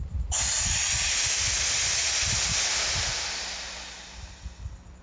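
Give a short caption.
A few low knocks.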